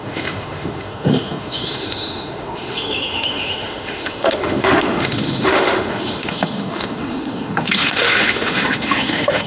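Water poured from a plastic jug into a stainless steel pot, a rushing splash about two-thirds of the way through, among a few clicks and knocks of the pot being handled.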